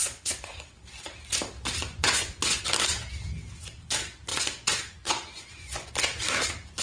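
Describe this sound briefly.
A deck of Tarot of Mystical Moments cards being shuffled by hand.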